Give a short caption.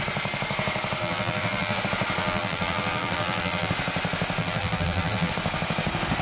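1947 Clifford Mk1 two-wheel tractor's J.A.P. engine running hard while pulling a plough, with a fast, rapid firing beat.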